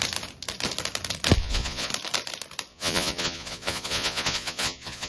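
Firecrackers going off in a rapid, dense crackle of small pops, with a heavier bang about a second in.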